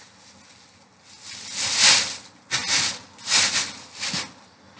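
Thin plastic bag rustling and crinkling as it is handled and opened, in several irregular bursts after a quiet first second.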